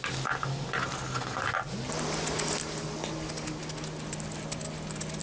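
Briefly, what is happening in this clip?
Scattered light clicks and knocks of metal engine parts being handled and taken off.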